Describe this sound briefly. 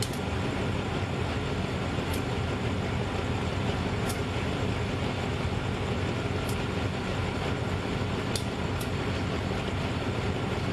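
State Railway of Thailand GE-A class diesel-electric locomotive idling while stationary: a steady diesel drone.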